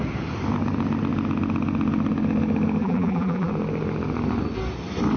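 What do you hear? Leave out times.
Loud heavy diesel truck engines in a series of clips.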